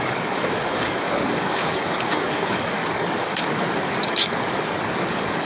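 Machete chopping a green bamboo stalk: a few sharp cracks, the loudest about three and a half seconds in and two more just after, over a steady outdoor hiss.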